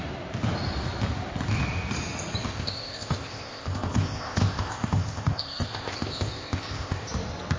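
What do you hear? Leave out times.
Several basketballs dribbled at once on a hardwood gym floor, a dense, irregular patter of bounces, with short high squeaks of sneakers on the court.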